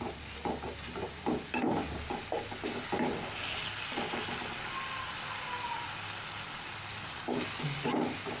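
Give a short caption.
Chilli-ketchup sauce sizzling in hot oil in a metal frying pan while a wooden spatula stirs it, scraping and knocking against the pan in clusters of strokes.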